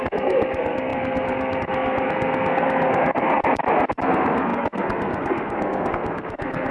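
Police patrol car running: a steady engine and road noise with a constant hum, and faint voices about halfway through.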